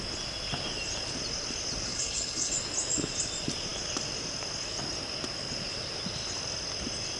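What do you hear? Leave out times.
A steady, high-pitched insect drone, as of cicadas or crickets, with a few faint high chirps.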